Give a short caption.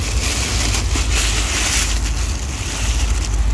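Wind buffeting the microphone: a steady, flickering low rumble.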